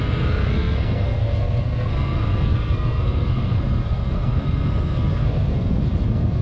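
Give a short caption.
Motorcycle engine running steadily at road speed, with wind rushing over the microphone.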